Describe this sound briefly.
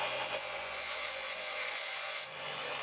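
Small Forte BGM 0725 bench grinder motor coming up to speed and running with a steady whine.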